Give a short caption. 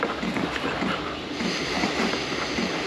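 Hand work inside a plastic drawer unit.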